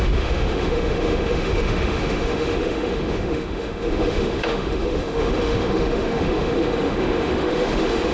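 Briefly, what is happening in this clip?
Wind buffeting a chest-mounted action camera's microphone while riding a road bike, under a steady low rumble with a faint hum and a few sharp clicks.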